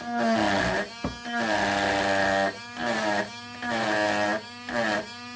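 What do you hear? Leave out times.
Dremel Stylo rotary tool with a small carving bit running and cutting into hardwood in short repeated strokes.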